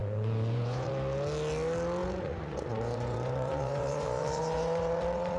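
Scion FR-S's 2.0-litre flat-four engine accelerating hard: its pitch climbs through one gear, dips briefly at a shift about two seconds in, then climbs again through the next gear before easing off near the end.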